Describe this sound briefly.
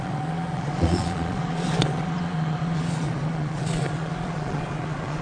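Steady hum of running repair-bench equipment with a faint held whine, broken by a few light clicks and taps of small tools.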